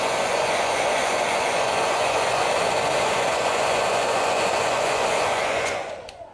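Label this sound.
hair dryer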